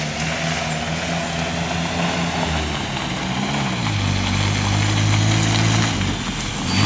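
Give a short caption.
A 1970 Land Rover Series IIA drives up a gravel lane toward the microphone and draws alongside, its engine growing steadily louder as it nears.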